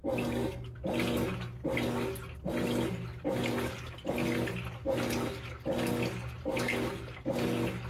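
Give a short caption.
Whirlpool WTW4816 top-load washer agitating a load in water on its Super Wash cycle.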